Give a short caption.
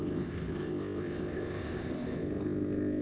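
An 85cc-class motocross bike's engine, heard up close from a camera on the bike, revving up and dropping off again and again as the rider accelerates, shifts and backs off.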